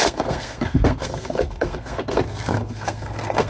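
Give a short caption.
Cardboard and plastic packaging of a Pikachu V Pokémon card box being handled and opened: rustling, tearing and scraping, with scattered clicks and a few knocks on the table.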